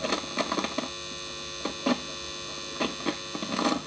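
Steady electrical hum from a homemade foxhole radio played through a guitar amplifier, with no station coming through. About eight sharp crackles and clicks are scattered through it as the detector's contact is moved across the razor blade to find a signal.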